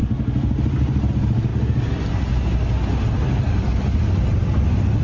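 An engine running steadily with a low, evenly pulsing sound.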